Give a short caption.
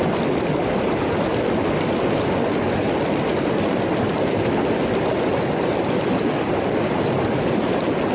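Shallow river flowing over rocks: a steady rush of water with no breaks.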